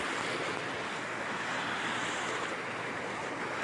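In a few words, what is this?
waves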